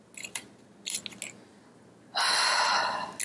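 A few faint clicks, then a long audible breath out, a sigh about two seconds in that fades away over nearly a second.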